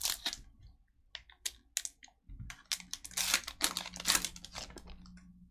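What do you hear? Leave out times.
Trading cards and their foil pack wrapper being handled.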